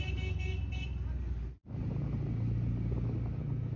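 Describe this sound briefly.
Street traffic heard from a moving motorbike, with a loud steady low rumble.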